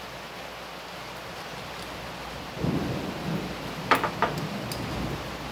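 Steady hiss of rain, with a low rumble of thunder building from about halfway through. A few sharp clicks come near the two-thirds mark.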